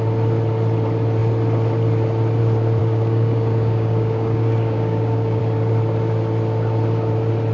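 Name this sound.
boat engine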